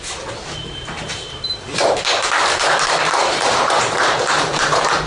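A small group of people clapping their hands in applause, starting suddenly about one and a half seconds in.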